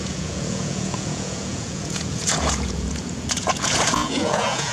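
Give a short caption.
Water splashing as a young macaque wades into a shallow pond.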